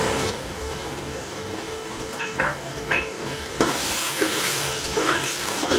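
Mutton masala sizzling in a pressure-cooker pot as chopped mint goes in, then a perforated steel spoon stirring and scraping through it with a few sharp clicks against the pot. The sizzle and stirring get louder from about three and a half seconds in.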